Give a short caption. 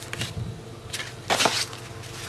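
Stiff paper journaling cards being flipped through by hand, a soft papery flick or slide each time a card is moved, several times.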